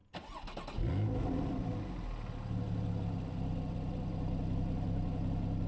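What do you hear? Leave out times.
Porsche 911 (991) Carrera 4's 3.4-litre naturally aspirated flat-six starting.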